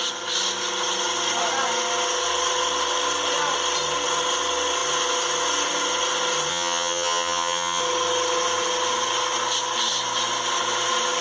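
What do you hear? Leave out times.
Steady mechanical hum at a constant pitch, like a small motor running.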